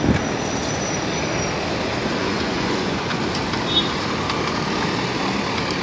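Steady road traffic noise, with a short faint high tone about three and a half seconds in.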